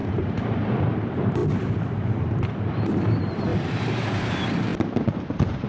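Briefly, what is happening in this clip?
Fireworks going off.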